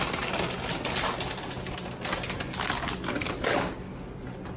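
Plastic shredded-cheese bag crinkling and rustling as it is handled, with one sharper tap about three and a half seconds in, after which it goes quieter.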